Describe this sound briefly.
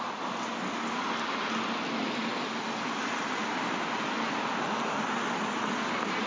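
A road vehicle passing on the street.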